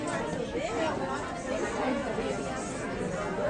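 Indistinct chatter of several people talking at once in a room, no single voice clear.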